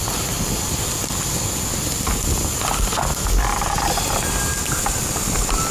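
Light clicks and rustles of hands threading palm weevil grubs onto a bamboo skewer over a banana leaf, over a steady high hiss of outdoor ambience. The rustling is busiest about halfway through.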